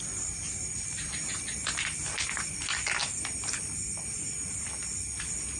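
Crickets chirring steadily. A cluster of short, sharp clicks and taps falls between about one and a half and three and a half seconds in.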